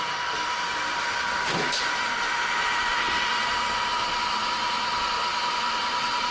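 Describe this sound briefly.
Home-built 3D printer running, a steady whine of its stepper motors and fans that swells and eases as the print head moves.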